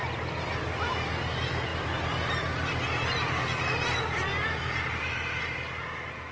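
Common guillemot breeding colony on sea-cliff ledges: many birds calling over one another in a dense, continuous chorus over a steady low rumble, fading out near the end.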